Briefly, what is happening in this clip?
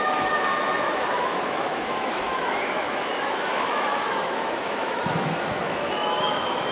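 Indistinct chatter of many voices in a sports arena, talking over one another.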